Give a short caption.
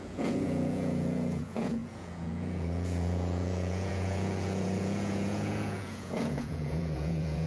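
Truck engine heard from inside the cab while driving.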